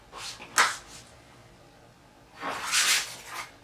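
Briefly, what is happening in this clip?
Paintbrush loaded with heavy body black acrylic dragging across stretched canvas: a series of short scratchy strokes in clusters.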